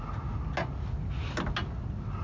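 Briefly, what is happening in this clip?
Crescent wrench clicking and knocking against a truck radiator's drain plug as it is turned a half turn at a time: a handful of short sharp clicks at uneven spacing.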